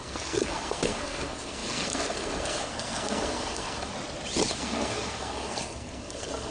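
Gentle lapping of water at the shore as a steady background, with two sharp clicks, one about half a second in and another some three and a half seconds later.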